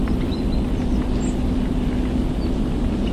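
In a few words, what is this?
outdoor ambience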